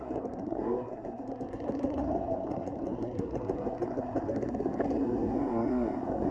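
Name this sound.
dirt bike engine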